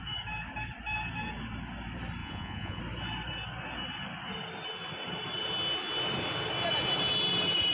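Road traffic going by, motorbikes and cars, getting louder near the end as a truck comes close.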